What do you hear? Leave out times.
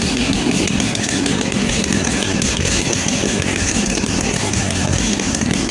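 Stihl chainsaw with crosscut chain, mounted upright in a Granberg mini mill, running under load as it rips lengthwise along a tamarack log.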